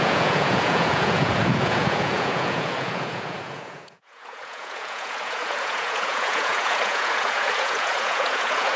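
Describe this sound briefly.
Steady rush of a shallow, stony hill stream.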